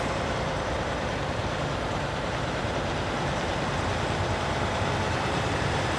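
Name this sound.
truck engine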